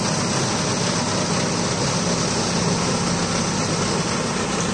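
Belarus farm tractor's diesel engine running steadily under load while its rear-mounted rotary tiller churns through the soil.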